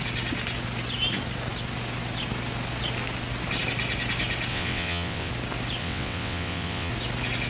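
Birds chirping in short clusters of rapid, high trills, over the steady low hum and hiss of an old film soundtrack.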